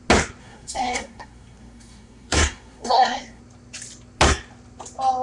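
A plastic milk jug being flipped and smacking down on a concrete floor three times, about two seconds apart, each a sharp hit.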